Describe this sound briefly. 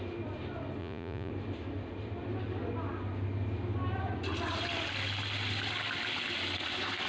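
Marinated tilapia steaks frying in hot oil in a metal wok.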